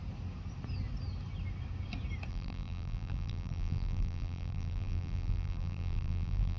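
Birds chirping, with short quick calls and falling whistles, over a low steady rumble; a couple of light clicks come about two seconds in.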